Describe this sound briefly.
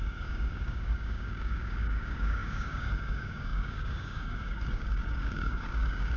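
Motorcycle cruising at a steady speed: heavy wind rumble on the microphone over the engine's steady running, with a steady high hum.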